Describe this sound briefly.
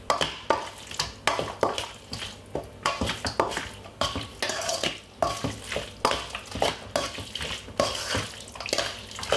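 Metal spoon stirring raw chicken pieces and curry paste marinade in a stainless steel mixing bowl.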